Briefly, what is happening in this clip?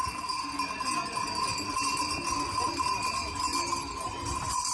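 Livestock bells clanking irregularly as draught horses walk past.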